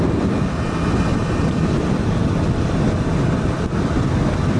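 Suzuki GSX-S1000's inline-four engine running at a steady cruise, mixed with heavy wind rush over the microphone at road speed.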